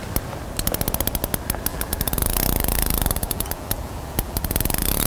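Shimano big-pit carp reel's drag clicking as a hooked carp pulls line off the spool. Rapid clicks from about half a second in speed up into a continuous buzz for a second or so, then break back into separate clicks that run together again near the end.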